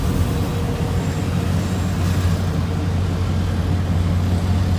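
Steady low drone of a vehicle's engine and tyre noise heard from inside the cabin while driving.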